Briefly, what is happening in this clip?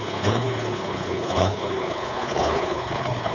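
Dodge Ram pulling truck's turbocharged Cummins diesel running at full throttle under the load of a pulling sled, a hard steady engine note with a high whistle over it, its pitch sagging lower as the sled bogs it down.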